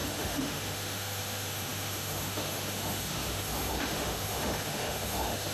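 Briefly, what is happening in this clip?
Numatic Henry tub vacuum cleaner running steadily, a constant airy hiss over a low hum as its floor tool sucks across carpet. A few sharp knocks sound through it.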